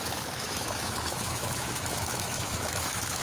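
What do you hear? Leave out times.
Hot-spring water pouring and splashing steadily into a bathing pool.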